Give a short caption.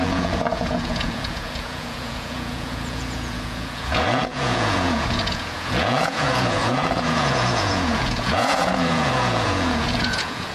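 Bentley Bentayga's 6-litre twin-turbo twelve-cylinder engine being revved again and again, heard at the exhaust tips.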